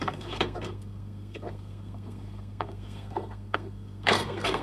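Computer cables and plastic parts being handled on a desk: scattered clicks and rattles, then a louder stretch of rustling and clattering near the end.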